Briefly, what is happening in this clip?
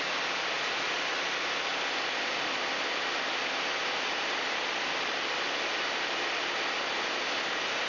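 High-wing microlight aircraft in steady cruise: its engine and propeller drone evenly under a heavy rush of airflow noise.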